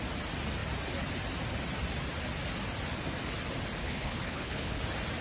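Floodwater rushing down a dam spillway into the churning river below, a steady, even rushing of water.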